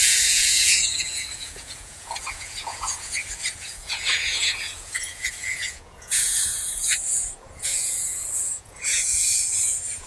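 Hand pump pressure sprayer hissing as it sprays a fine mist through its wand nozzle, in about five separate bursts roughly a second long, the first the loudest.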